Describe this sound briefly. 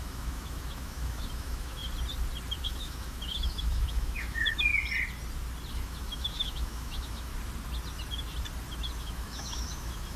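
Bantam chicks peeping faintly.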